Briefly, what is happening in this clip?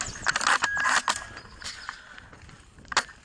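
Airsoft guns firing rapid full-auto bursts.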